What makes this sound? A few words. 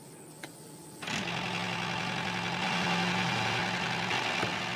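toy tractor motor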